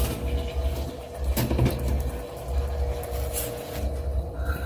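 A few light clicks and rattles of hands working at a wire pet cage, over a low rumble and a faint steady hum.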